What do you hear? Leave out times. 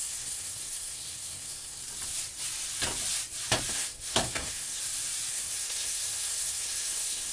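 Noodles, cabbage and pork sizzling steadily in a frying pan over a gas flame as they are stir-fried, with a few sharp knocks of chopsticks and pan scattered through it as the food is tossed.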